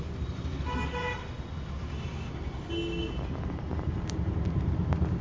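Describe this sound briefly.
Street traffic with car horns.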